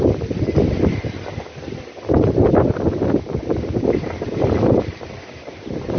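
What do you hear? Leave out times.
Wind buffeting the microphone, an uneven low rumble.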